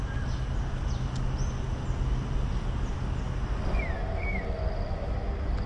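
Wild birds singing in parkland trees: scattered short chirps and whistled notes, with two falling whistles about three and a half seconds in, over a steady background rush and low hum.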